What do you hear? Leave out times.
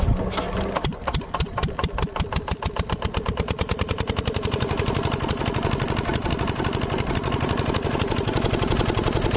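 8 hp single-cylinder diesel engine driving an irrigation water pump, just started.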